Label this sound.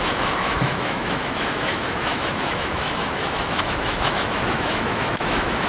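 wind noise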